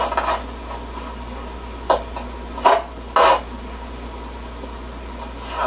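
Static crackles and crashes from a Grunow 1191 tube radio's loudspeaker as it is tuned between stations: a few sharp pops, the loudest about two and a half seconds in, over a steady low hum. The owner suspects dirty contacts on the tuning capacitor plates.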